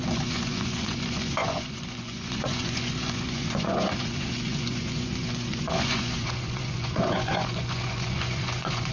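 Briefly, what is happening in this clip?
Corn kernels sizzling in oil in a wok, with a metal spatula tapping and scraping against the pan again and again.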